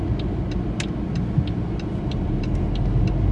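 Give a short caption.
Car interior noise while driving.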